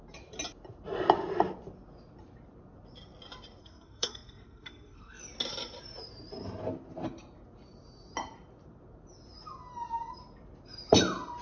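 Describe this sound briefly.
Forks clinking and scraping against plates and a salad bowl during a meal, a dozen or so sharp clinks at irregular intervals.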